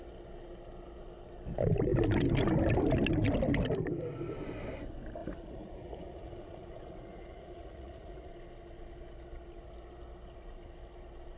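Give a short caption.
Scuba diver's exhaled bubbles rushing out of the regulator, heard underwater through the camera housing.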